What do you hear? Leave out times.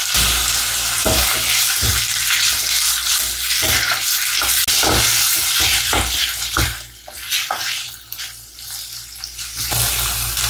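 Chopped onions sizzling in a saucepan, with a spoon stirring and clicking against the pan.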